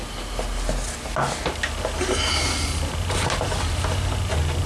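Hand-stitching of a leather holster, needle and thread being worked through the leather. A sharp click comes about one and a half seconds in and a smaller one near three and a half seconds, with a faint rasp of thread being drawn through between them, over a low steady hum.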